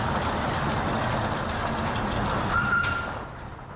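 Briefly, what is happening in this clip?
Corrugated steel roll-up shop door rolling down, worked by its hand chain hoist: a loud, steady metal rattle of the curtain and clinking chain.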